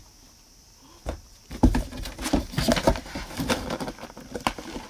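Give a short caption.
A cat playing inside a cardboard box, its paws scraping and batting at the cardboard and a chenille wand toy.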